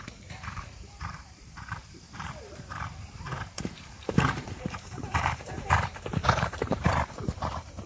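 A horse's hoofbeats on a sand arena as it canters, a rhythmic thudding about twice a second. It grows much louder as the horse passes close by, about halfway through, then fades again.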